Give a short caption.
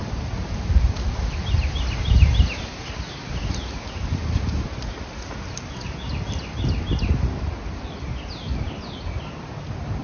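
Outdoor ambience.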